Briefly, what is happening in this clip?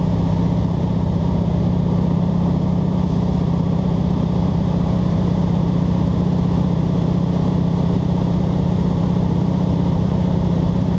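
Single-engine bush plane's piston engine and propeller droning steadily in level flight, heard inside the cabin.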